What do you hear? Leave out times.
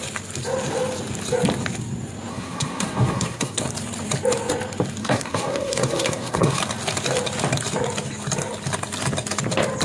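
Wire whisk beating a soft butter-and-sugar mixture in a glass bowl: irregular clinks and taps of the metal wires against the glass, with soft scraping between them.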